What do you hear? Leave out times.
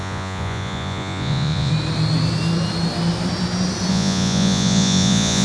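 Helicopter turbine engines spooling up.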